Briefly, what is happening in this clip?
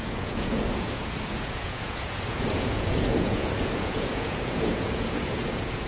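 Steady rain falling in a thunderstorm, with distant thunder rumbling low under it.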